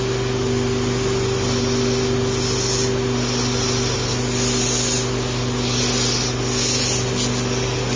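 Steady low electrical hum with a faint hiss over it, from a running desktop PC.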